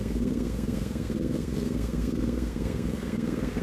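Tabby kitten purring steadily as it is stroked, a soft fast rumble that swells and eases about once a second with its breathing.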